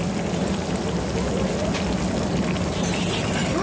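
Small-fish curry with potatoes simmering and sizzling in a steel kadai on a gas stove while a steel spatula stirs it, with a steady low hum underneath.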